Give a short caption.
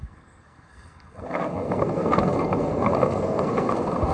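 Skateboard wheels rolling over asphalt: a steady rolling noise with a few sharp clacks.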